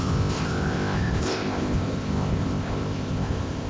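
Otis Europa 2000 lift heard from inside the car: a steady low machinery hum, with two faint clicks in the first second and a half.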